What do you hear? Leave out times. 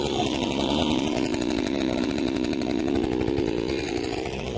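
Solo 6651 two-stroke chainsaw running unevenly at low speed.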